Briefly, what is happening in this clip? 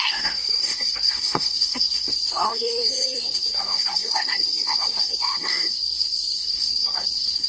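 A steady, high-pitched chorus of tropical forest insects that runs without a break, with faint voices heard now and then.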